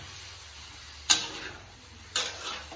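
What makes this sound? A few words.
wok spatula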